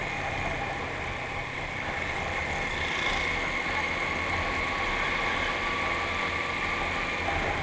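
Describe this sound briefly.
Motorcycle engine running steadily while riding along a road, with road noise and traffic around.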